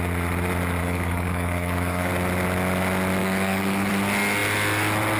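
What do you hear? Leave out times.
1968 Seeley Norton Commando's 750 cc parallel-twin engine racing flat out, heard from a camera mounted on the bike. Its pitch climbs in long pulls through the gears and drops sharply at each gear change, several times, over a steady rush of noise.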